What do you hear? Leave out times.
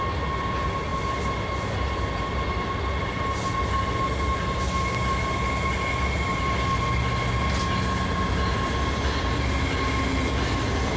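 Amtrak GE P42DC diesel locomotive and its passenger train approaching and rolling past, the engine and wheel noise growing steadily louder.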